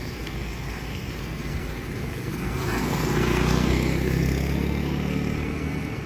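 Mahindra Scorpio SUV driving past close by, its engine and tyre noise growing louder to a peak about three to four seconds in and then fading as it moves away.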